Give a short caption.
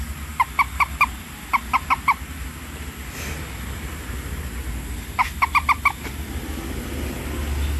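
Frog calling at night.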